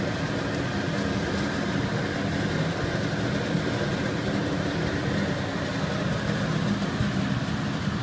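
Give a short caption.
Strips of cuttlefish frying in olive oil in a pan: a steady sizzle over a low hum.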